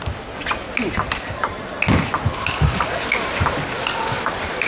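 Table tennis ball being struck back and forth in a rally: a run of sharp, ringing clicks of the celluloid ball off rubber paddles and the table, about two to three a second, with some dull low thuds among them.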